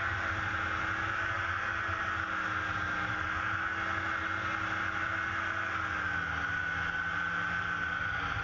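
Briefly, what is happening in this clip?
Small single-seat hovercraft's engine and thrust fan running hard as it skims over grass, a loud steady drone with a high whine on top.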